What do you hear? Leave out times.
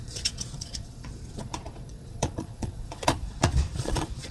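Ratchet with a long socket extension clicking and clinking irregularly as a 10 mm nut is worked loose.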